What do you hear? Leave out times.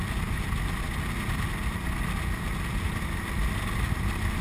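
Cruiser motorcycle running steadily at road speed, with heavy wind noise rumbling on the handlebar-mounted microphone.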